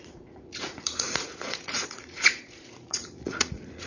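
Boiled crawfish being peeled by hand: shells cracking and snapping in a run of irregular sharp crackles.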